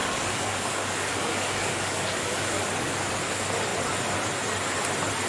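Steady rushing of water, an even hiss that does not change.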